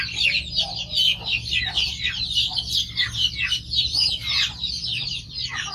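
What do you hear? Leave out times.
Many birds chirping densely and without a break, in rapid short falling peeps.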